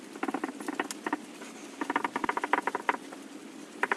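A felt-tip marker squeaking as characters are written by hand. It comes in three runs of quick, squeaky strokes, with short pauses between them.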